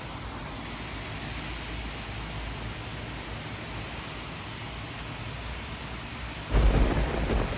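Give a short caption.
Heavy rain falling steadily during a thunderstorm.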